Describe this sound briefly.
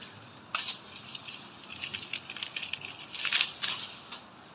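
Dry sticks and coconut-frond stalks snapping and crunching in a few short bursts as they are broken and fed into a wood fire.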